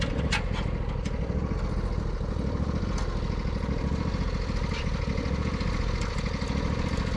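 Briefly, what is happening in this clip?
John Deere L120 lawn tractor engine running as it tows a brick-weighted plug aerator across the lawn, a rough steady rumble with a few clicks and rattles.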